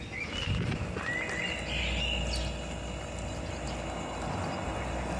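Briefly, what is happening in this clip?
Birds chirping briefly over a faint steady hiss and low hum.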